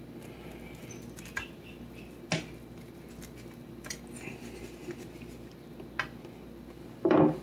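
A few faint, sparse clicks, the sharpest about two seconds in, from a kitchen knife cutting a chicken-crust pizza and touching the metal pizza pan beneath it. A man starts speaking near the end.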